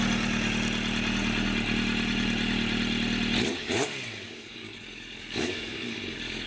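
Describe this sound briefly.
2003 Suzuki Katana 600's inline-four engine running through a D&D full exhaust system (header, mid-pipe and can). It idles steadily.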